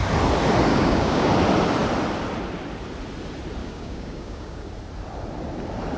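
Sea waves surging and washing over shore rocks: a rush of surf swells just after the start and fades over a few seconds, and another builds near the end.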